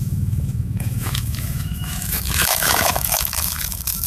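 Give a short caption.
A plastic toy shovel scraping up gravelly soil and tipping dirt and small stones into a plastic toy dump truck's bed, heard as separate crunching, rattling bursts.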